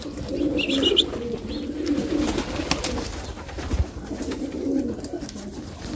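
Vouta pigeons cooing, many overlapping low, wavering calls throughout, with one brief higher chirp about half a second in.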